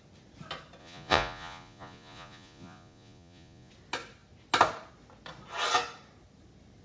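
Metal rotisserie spit rod and forks knocking and scraping as they are worked through a roast: a few sharp knocks, the loudest about four and a half seconds in, and a short scraping rub about five and a half seconds in.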